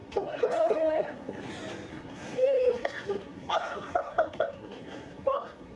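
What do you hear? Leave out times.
A woman laughing hard in repeated bursts, breaking up in fits of giggling.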